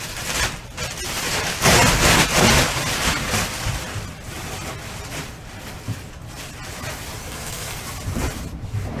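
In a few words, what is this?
handling noise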